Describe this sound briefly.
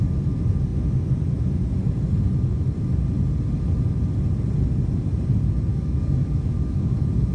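Jet airliner cabin noise in flight, heard from inside the cabin: a steady low rumble of engines and airflow, with a faint thin whine that comes and goes.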